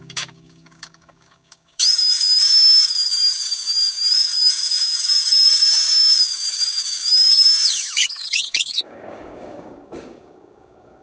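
A loud, steady, high-pitched whistle over a hiss starts about one and a half seconds in and cuts off about six seconds later with a brief falling tail. A few light scrapes follow.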